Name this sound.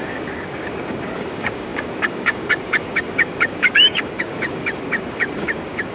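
animal calls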